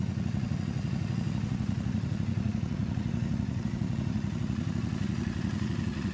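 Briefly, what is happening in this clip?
Royal Enfield Super Meteor 650's 648 cc parallel-twin engine running through a new full-system stainless-steel exhaust with no dB killer fitted.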